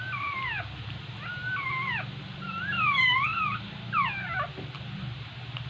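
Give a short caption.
Newborn puppies crying: four short, high, mewing squeals in a row, the third the longest and loudest, with pitch sweeping up and down.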